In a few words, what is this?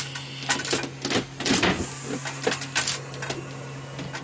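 gas lighter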